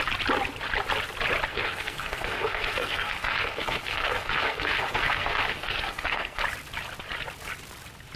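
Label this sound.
water splash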